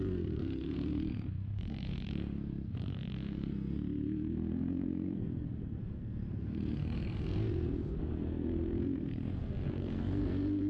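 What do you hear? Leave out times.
Apollo RXF 150 pit bike's 150 cc single-cylinder engine revving up and down over and over as it is ridden. Bursts of higher hissing noise come and go over it.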